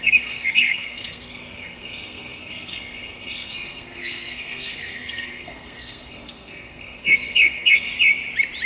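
Small birds chirping and twittering in short rising and falling notes, with a quick, evenly spaced run of louder chirps near the end.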